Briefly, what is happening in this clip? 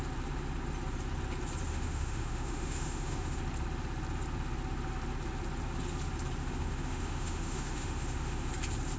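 Fishing boat's engine idling with a steady low hum, under a constant hiss of rain.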